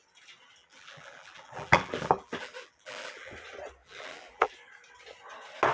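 A cuckoo-clock weight chain clinking and knocking on a wooden workbench as it is handled, with rustling between a few sharp clicks.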